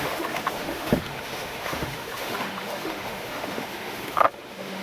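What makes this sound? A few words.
kayak paddle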